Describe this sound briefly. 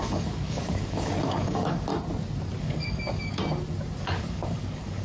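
Masala sizzling in an aluminium frying pan on a gas burner, stirred with a metal ladle that scrapes and clinks against the pan several times, over a steady hiss of frying and burner flames.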